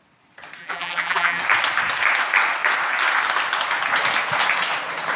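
Audience applauding, starting about half a second in and fading out near the end.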